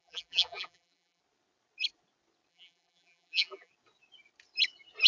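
House finches pecking and cracking sunflower seeds on a plastic feeder tray close to the microphone: a scatter of sharp taps and cracks, the loudest near the end with a knock in it.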